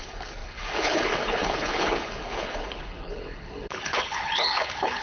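A cast net splashing down onto pond water in a broad splashing hiss that swells and fades. After a cut there is a sharp knock, then birds calling.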